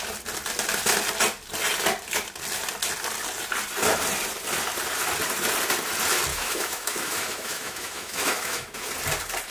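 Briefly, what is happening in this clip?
Plastic packaging crinkling and rustling as a small boxed item is unwrapped by hand.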